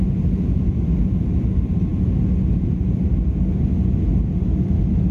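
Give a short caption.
Airbus A320 cabin noise on the approach to landing: a steady rumble of engines and rushing air with a constant low hum, heard from inside the cabin.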